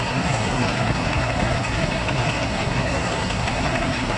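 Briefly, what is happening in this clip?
Metal lathe running steadily while turning a brass part, its motor and gearbox giving a steady hum with a held whine.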